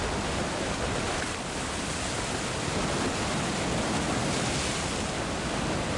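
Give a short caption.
Sea surf breaking and washing over a rocky shoreline, a steady rush of waves that swells and eases.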